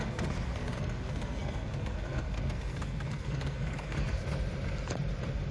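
Nissan Sentra's four-cylinder engine idling low and unsteady, struggling to hold idle off the throttle. The mechanic puts this down to cam timing slipping on the timing chain, possibly the variable valve timing gear or solenoid, behind a P0300 random-misfire code. One short click about four and a half seconds in.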